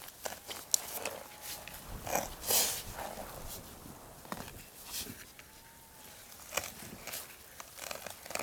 Laurie's peat bank, between Blackton and Hestinsetter, Shetland Islands, UK - Ingrid cutting peat from Laurie's peat bank
All over Shetland people still have peat cutting rights. If you look at the satellite image of this landscape, you can see dark lines running off the track; these are strips of land which have been cut back to reveal the young coal beneath. This is annually harvested in small quantities and used as a domestic fuel to heat the home throughout winter. There are many historic images of Shetland women walking with large keshies on their backs, filled with cut peats, and knitting as they walk; I was interested in listening to the labour associated with the peat harvest, and Laurie's mother, Ingrid, kindly agreed to cut some peat for me so I could hear how this work sounds. This is the wrong time of year to cut peat, as the ground is dry. Normally the work is done in May, when the winter rains have wet the earth through, and when the birds are very much noisier than they are here in this recording!
1 August 2013, ~15:00